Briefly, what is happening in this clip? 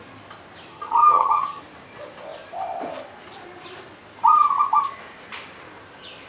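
Local Javanese zebra dove (perkutut) cooing.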